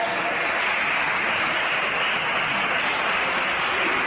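Spectators applauding steadily after a table tennis point is won.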